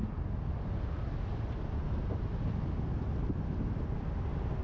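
Steady low rumble of a car on the move: road and wind noise.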